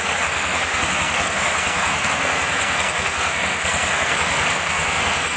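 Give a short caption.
Mobile diesel-powered corn sheller running steadily under load, its engine and threshing drum working as corn cobs are fed through and shelled.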